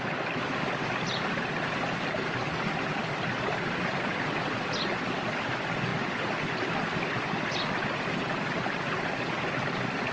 Small river is quite for the season.
Tech Note : Sony PCM-D100 internal microphones, wide position.